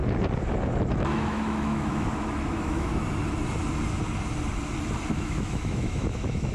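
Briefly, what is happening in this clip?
Wind rushing and buffeting on a bicycle-mounted action camera's microphone while riding, a loud steady noise.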